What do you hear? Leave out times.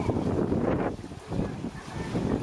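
Several voices shouting at a water polo game, over wind rumbling on the microphone.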